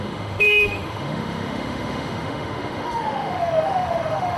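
A vehicle horn sounds once, short and loud, about half a second in, over a running vehicle engine. From about three seconds in, a vehicle siren starts: a quick repeating falling wail, about two sweeps a second.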